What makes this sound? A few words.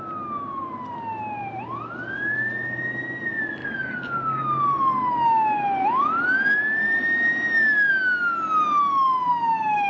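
siren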